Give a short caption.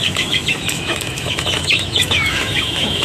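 Young chickens peeping and cheeping as they feed, with a steady patter of sharp clicks from beaks pecking grain off a steel plate.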